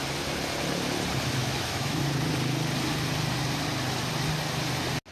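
Shallow rocky river rushing in a steady hiss, with a low engine hum of a passing vehicle that swells in the middle and eases off. The sound drops out for an instant near the end.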